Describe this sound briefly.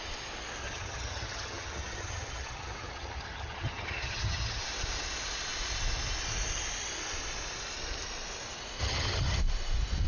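Diet Coke jetting out in a hissing spray through holes punched in a plastic soda bottle's cap, driven by Mentos foaming the soda.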